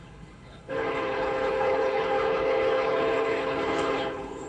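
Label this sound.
train horn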